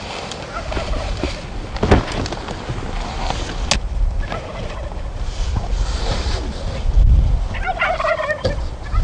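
Merriam's wild turkey gobbling: a rapid rattling call falling in pitch, near the end. Earlier, two sharp clicks about two seconds apart are the loudest sounds.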